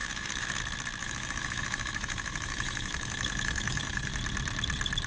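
Small ethanol-fired Stirling engine running with a fast, even mechanical clatter as it coasts down after its flame has been blown out.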